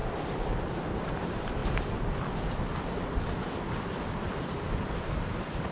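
Wind rumbling on the microphone over a steady rushing outdoor noise, with no clear events standing out.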